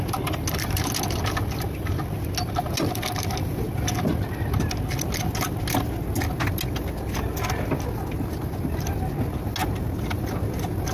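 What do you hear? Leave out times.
Irregular sharp metallic clicks and clinks from a ratchet wrench and socket working the bolts of a truck's clutch pressure plate, over a steady low background hum.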